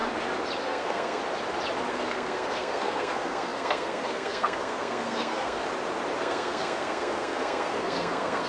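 Outdoor ambience: short bird chirps scattered over a steady rushing hiss, with two sharp ticks near the middle.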